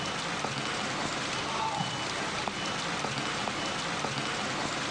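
A steady, even hiss of noise like rain falling on a surface, with a few faint short high tones now and then.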